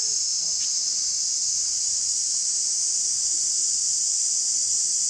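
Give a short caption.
Steady, unbroken high-pitched insect chorus, the continuous shrill buzzing of a tropical forest.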